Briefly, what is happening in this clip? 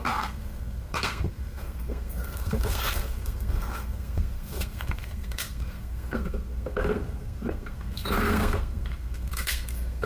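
Plastic clicks, knocks and scraping from the hard plastic body of a Bissell Powerforce Bagless upright vacuum as it is handled, turned over and unscrewed during disassembly.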